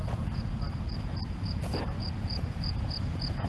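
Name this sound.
insect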